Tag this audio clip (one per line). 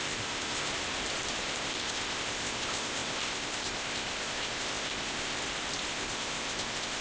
Nature
Loop
Rain